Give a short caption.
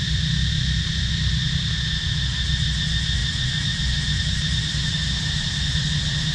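Steady droning chorus of forest insects, a constant high-pitched buzz with no breaks.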